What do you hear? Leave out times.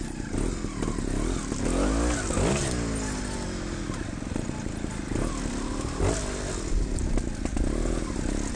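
A trials motorcycle engine running close to the rider, blipped and revved in repeated short bursts that rise and fall in pitch as the bike is worked over rocks and steps.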